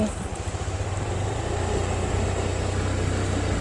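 Vehicle engine running steadily beneath the camera while riding along a road, with a steady low hum and rushing wind on the microphone.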